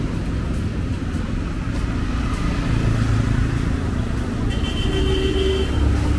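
Street traffic: motor vehicles passing with a steady low engine rumble, and a short pitched tone about five seconds in.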